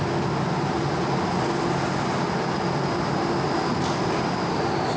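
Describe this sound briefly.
Hawk flight simulator's jet engine and rushing-air sound during the takeoff roll.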